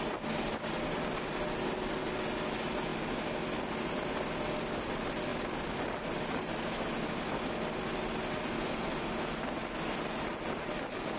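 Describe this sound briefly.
Diesel coach engine and road noise heard from inside the front of the bus at highway speed, near 110 km/h: a steady, loud drone with a few unchanging engine tones under it.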